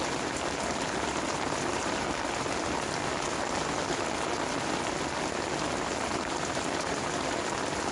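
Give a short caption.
Heavy rain shower falling steadily, drops hitting the ground and surfaces all around.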